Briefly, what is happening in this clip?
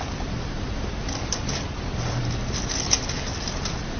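Light handling of plastic packaging.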